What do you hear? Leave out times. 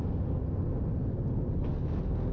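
Toyota GR Yaris's turbocharged 1.6-litre three-cylinder engine, heard from inside the cabin under hard acceleration on track. Its pitch climbs steadily through each gear and drops sharply at each upshift, several times over.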